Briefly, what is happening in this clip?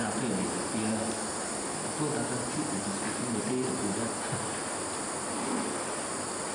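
A steady high-pitched chorus of night insects such as crickets.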